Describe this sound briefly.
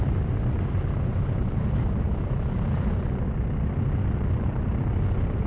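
Paramotor engine and propeller running steadily at constant power, a loud low drone with no change in pitch.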